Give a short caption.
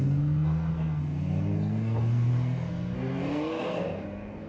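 Mk4 Volkswagen Golf GTI's engine revving hard as the car launches from the autocross start and accelerates through the cone course, its pitch rising and dropping with throttle and gear changes.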